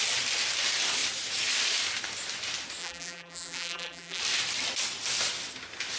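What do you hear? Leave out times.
Rustling and brushing of things being handled and moved about, in uneven bursts with short pauses.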